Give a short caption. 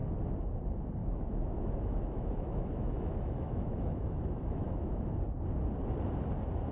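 Steady rush of airflow buffeting the camera microphone of a paraglider in flight.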